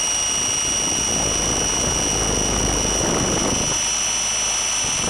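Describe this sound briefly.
Steady high-pitched whine of the Raptor E550 electric helicopter's motor and drive, heard from the onboard camera, with four rushing gusts of air noise over it.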